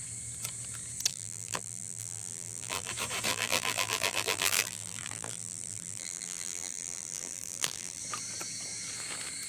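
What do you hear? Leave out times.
A blade cutting into dry sticks.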